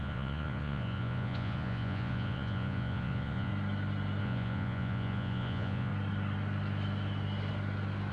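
Steady low electrical hum of an aquarium pump, with a faint hiss above it.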